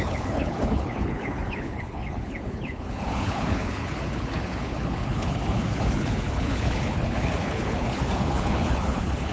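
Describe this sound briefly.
City street traffic: cars and buses running and passing, with a steady low rumble and wind on the microphone.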